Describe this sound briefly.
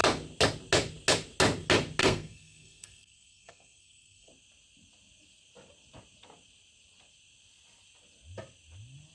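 Hammer blows on a bamboo roof frame, coming in quick runs of several strikes with single knocks between them.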